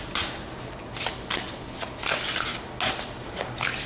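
A deck of tarot cards being shuffled and handled by hand: a string of short, crisp card snaps and flicks at irregular intervals.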